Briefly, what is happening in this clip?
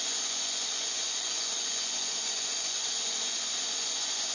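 Hydraulic rock drill on a rock-bolting rig's boom drilling a bolt hole into tunnel rock with water flushing: a loud, steady mechanical noise that does not let up.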